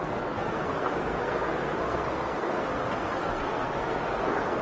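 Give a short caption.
Steady rain falling: an even, unbroken hiss of precipitation that holds the same level throughout.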